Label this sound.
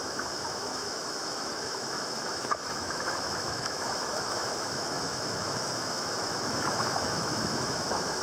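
sea water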